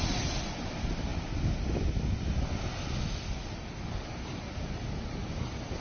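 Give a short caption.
Rough surf breaking and washing over a seawall of large sand-filled bags.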